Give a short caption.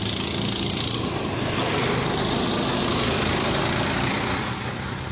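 Go-kart engines running on a circuit.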